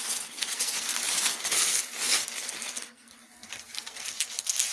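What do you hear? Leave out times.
Plastic wrapping on folded cloth packs crinkling and rustling as they are handled.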